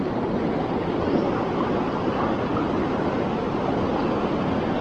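Shallow, fast river water rushing over rocks through a riffle: a steady, even rush.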